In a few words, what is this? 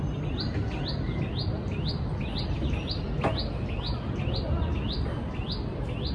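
bird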